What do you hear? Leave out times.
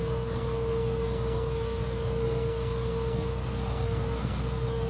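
Orchard nut sweeper running steadily: a low engine drone with a strong, unwavering whine on top.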